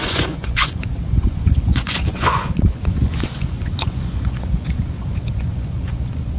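A raw native oyster slurped off the half shell and eaten: a short slurp at the start, a sharp click about half a second in, and a few brief slurping and mouth noises, then small clicks. A low steady rumble runs under it all.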